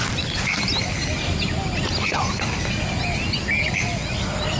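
Outdoor ambience: small birds chirping faintly over a low steady rumble, with a few soft clicks.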